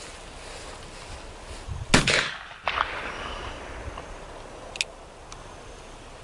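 A single shot from a .44-calibre Pietta replica Colt 1851 Navy Sheriff-model black-powder cap-and-ball revolver, about two seconds in, echoing briefly. A sharp click follows a few seconds later.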